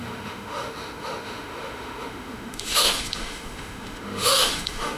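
A man's two sharp, breathy shouts, kiai-style, about a second and a half apart.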